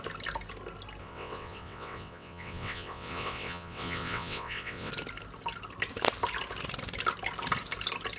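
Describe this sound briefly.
Thin stream of tap water running into cupped hands, with irregular splashing and dripping as a small bird bathes and flutters in the pooled water.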